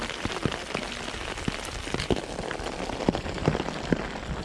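Heavy downpour: steady rain with many sharp, irregular taps of drops striking close by.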